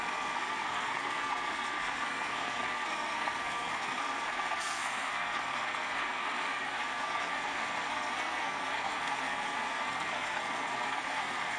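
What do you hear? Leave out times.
Diesel engine of a Prevost H3-45 motor coach idling close by, steady, with a constant whine.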